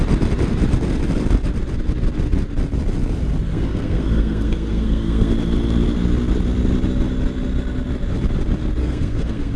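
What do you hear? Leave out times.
BMW R1250 GS boxer-twin engine pulling hard under way, its pitch rising in several sweeps and dropping back between gear changes, over a steady rush of wind and road noise.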